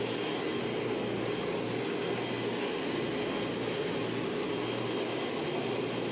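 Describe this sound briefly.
Walk-behind floor sander running steadily as it is pushed over the floor, a loud, even machine drone with a constant low hum.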